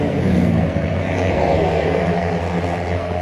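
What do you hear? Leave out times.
Racing automatic scooters in a 130 cc open class running flat out past the track side, engine pitch sweeping up and down as they go by, over a steady low hum.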